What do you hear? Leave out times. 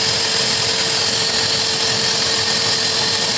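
A hose-type dog blow dryer running steadily, its motor giving a constant whine under the rush of air blasting through the nozzle into a Saint Bernard's wet coat.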